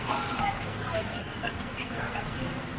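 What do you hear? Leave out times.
A 2010 IC CE-series school bus driving, heard from inside: its diesel engine running steadily with road noise, and passengers chattering in the background.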